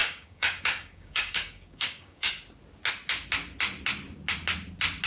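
Gold metallic paint marker being worked to splatter paint: a run of sharp, dry clicks, about three a second in an uneven rhythm.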